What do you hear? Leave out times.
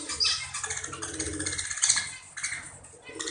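Budgerigars chirping and chattering in quick, high, repeated calls, with small clicks as a budgie pecks and cracks seeds at the bowl.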